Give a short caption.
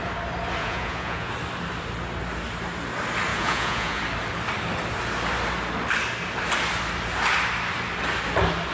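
Ice hockey play around the goal.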